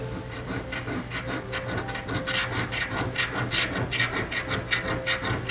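Scratch-off lottery ticket's latex coating being scraped away in quick, repeated rasping strokes, several a second, growing louder about halfway through.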